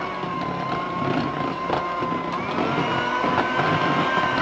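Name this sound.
hand mixer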